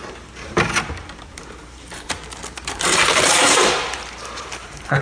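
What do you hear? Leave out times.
Plastic RC truck body shell clicking and rattling as it is handled and its front grille piece is worked loose.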